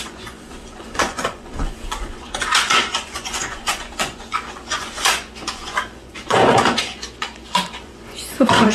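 A small cardboard box being cut open and a phone case in a plastic sleeve slid out of it: rustling, scraping and crinkling with a string of sharp clicks and knocks. The loudest knocks come about three and six and a half seconds in.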